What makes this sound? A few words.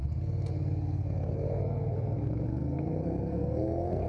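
dirt bike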